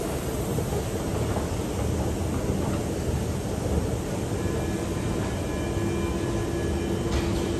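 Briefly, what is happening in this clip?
Metro station escalator running.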